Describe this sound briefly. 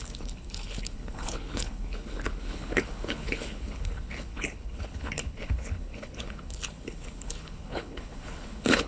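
Close-up chewing and biting of seasoned (yangnyeom) BBQ Golden Olive fried chicken: irregular crunching and crackling of the fried coating.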